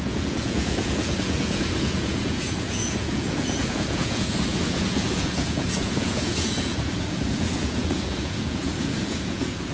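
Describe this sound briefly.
Freight train's tank cars rolling past: a steady heavy rumble of steel wheels on rail with clickety-clack over the joints and the junction switch.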